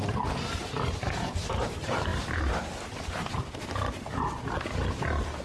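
Domestic pigs grunting, many short irregular calls one after another.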